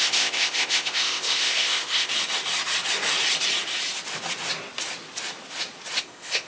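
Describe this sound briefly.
Fine 0000 steel wool rubbed lightly back and forth over the painted wood of a chair, working in beeswax polish.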